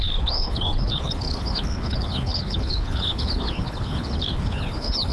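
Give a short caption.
Small birds chirping and singing continuously over a steady low rumble of strong gusty wind on the microphone.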